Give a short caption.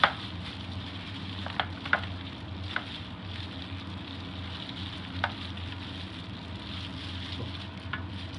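Kimchi being mixed and stirred with chili paste in a metal pot.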